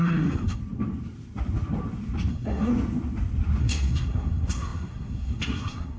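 Low rumble with scattered knocks and clicks: handling and movement noise picked up by a podium microphone.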